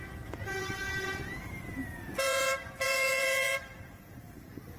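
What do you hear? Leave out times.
Vehicle horns honking.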